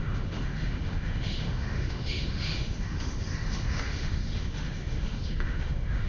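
Outdoor park ambience: footsteps on a gravel path over a low steady rumble, with birds calling. A short harsh call comes about two seconds in, followed by a quick run of high, falling chirps over the next two seconds.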